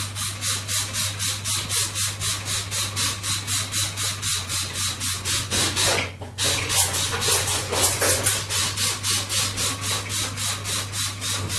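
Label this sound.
spray bottle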